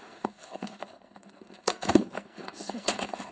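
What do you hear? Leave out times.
Cardboard shipping box being handled and opened: irregular scrapes, taps and rustles as the cardboard flaps and packing paper are worked by hand.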